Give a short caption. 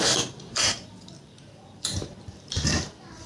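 Eating sounds: rice and mung dal being eaten by hand, with about five short, wet squishing and chewing sounds.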